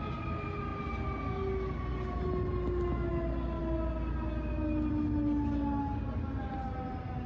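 Electric commuter train pulling away: its inverter and traction motors whine in several tones that slowly drop in pitch, over a steady low rumble of the running gear.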